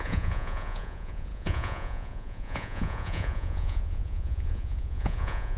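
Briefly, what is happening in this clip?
Dry leaves rustling and light metal clicks and clinks as the wire hog trap's trip is handled and set.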